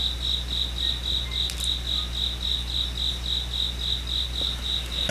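A cricket chirping steadily in the background: a high pulsing trill of about five pulses a second, over a low steady electrical hum. A brief loud burst of noise comes near the end.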